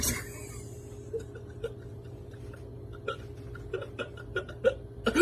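A steady low hum, a short noisy burst about half a second in, then a string of short vocal sounds from a person that grow louder near the end.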